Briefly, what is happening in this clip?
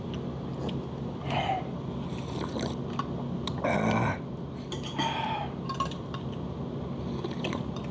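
Eating steamed red crab.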